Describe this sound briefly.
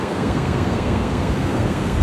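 Wind buffeting the microphone over a steady rush of ocean surf.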